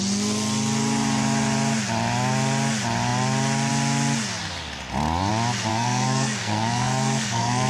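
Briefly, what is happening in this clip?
Stihl FS 55 R string trimmer's two-stroke engine running at high revs.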